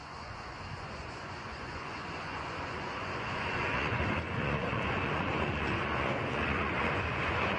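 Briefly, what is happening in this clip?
Four-engined Boeing 747-400 jetliner taking off and climbing out at takeoff thrust.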